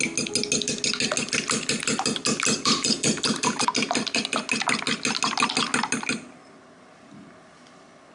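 A metal fork beating raw eggs in a glass bowl, its tines clinking rapidly against the glass at several strokes a second, stopping about six and a half seconds in.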